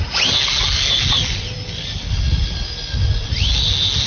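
Brushless motor of an RC rock crawler (1850kV) whining at full throttle on a 4S lipo. The whine rises sharply about half a second in, holds high, drops off, then climbs again near the end and holds.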